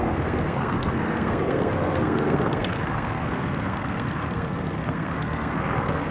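Propeller aircraft engine droning steadily, easing slightly in the first few seconds and then holding level.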